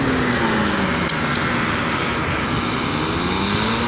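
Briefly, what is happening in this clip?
Road traffic and vehicle running noise heard from a moving vehicle.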